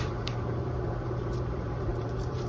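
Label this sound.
paintbrush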